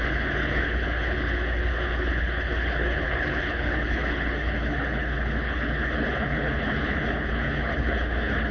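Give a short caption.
Steady loud hiss with a low hum underneath, unchanging throughout: the noise floor of a very quiet recording boosted far up, with no distinct clicks or voices standing out.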